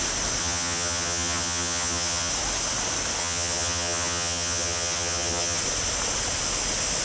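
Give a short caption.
Water running steadily over the small rock cascades of an artificial garden stream, an even rushing with a strong hiss, starting just after a brief gap.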